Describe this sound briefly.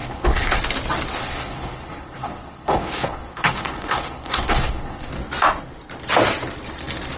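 Handling of a cardboard trading-card box, with scattered taps and a couple of sharp clicks.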